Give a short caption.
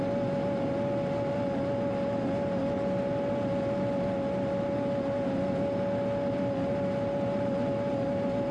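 Caterpillar 140G motor grader's six-cylinder diesel running steadily under load as it drives along grading a dirt road, with a steady whine running through the engine sound.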